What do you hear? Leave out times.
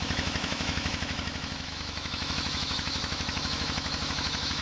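Single-cylinder stationary diesel engine belt-driving a homemade table circular saw, the blade ripping through coconut wood with a loud hissing cut over a steady chugging engine.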